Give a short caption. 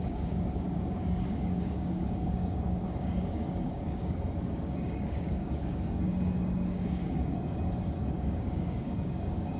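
Inside a moving SMRT Kawasaki C151 metro train: steady running rumble of wheels on the track with a few steady hum tones.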